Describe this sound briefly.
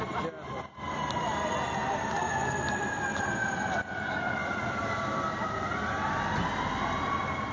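Emergency vehicle siren wailing.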